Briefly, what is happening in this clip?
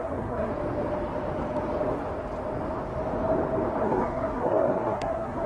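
A formation of Kawasaki T-4 jet trainers flying past, heard from the ground. The engines make a steady whine that rises slowly in pitch over a wide rumble.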